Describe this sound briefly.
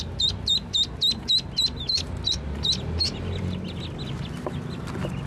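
Ducklings peeping.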